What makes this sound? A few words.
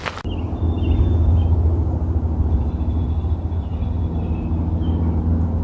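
footsteps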